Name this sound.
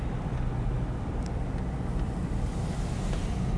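car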